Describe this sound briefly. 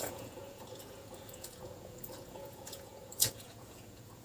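Wet mouth sounds of a person eating rice and curry by hand: quiet chewing with about nine sharp, wet lip smacks spread through, which sound like drips.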